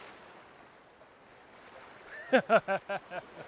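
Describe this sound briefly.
Sea swell washing and breaking against rocks, a steady rushing surf.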